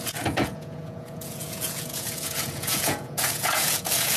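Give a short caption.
Aluminum foil being pulled off the roll, torn and crinkled as it is wrapped around ears of corn, with a few sharp crackles and taps.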